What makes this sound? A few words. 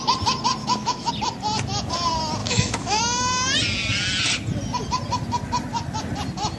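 laughter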